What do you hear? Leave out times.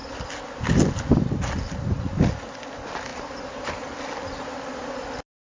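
Japanese honeybees buzzing in numbers around the hive entrance as a swarm seems to be starting.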